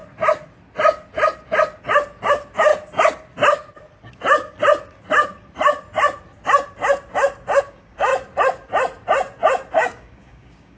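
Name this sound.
dog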